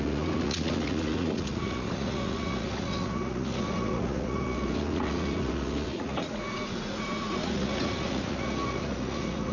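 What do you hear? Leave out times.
Compact loader engine running, its low hum shifting as the throttle changes, with the reversing alarm beeping in several stretches as the machine backs up. A few sharp snaps and scrapes from branches are heard over it.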